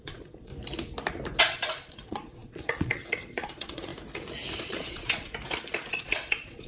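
Raw chicken pieces being handled and set down onto a stainless steel divided plate: scattered clinks and knocks of meat and fingers against the metal, the sharpest about a second in, with a brief rustle around four seconds in.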